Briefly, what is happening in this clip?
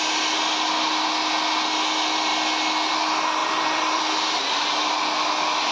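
Philips 1000-watt hair dryer running steadily and blowing at high pressure: a loud, even rush of air with a steady motor hum and whine.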